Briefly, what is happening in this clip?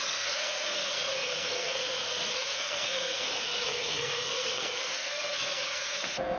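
Band saw running through wood with a steady hiss as it cuts a curve.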